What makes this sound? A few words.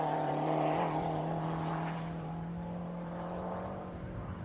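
rally car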